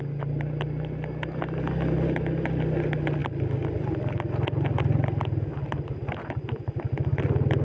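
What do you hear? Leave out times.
Yamaha Vega underbone motorcycle's single-cylinder four-stroke engine running steadily while carrying a load along a rough dirt track, with many small knocks and rattles from the bumps.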